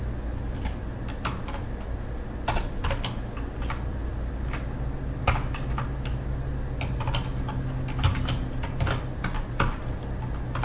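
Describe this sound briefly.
Computer keyboard typing: scattered keystrokes in small irregular clusters, over a steady low hum.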